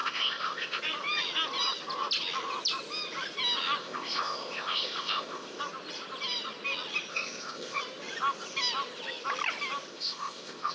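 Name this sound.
animal calls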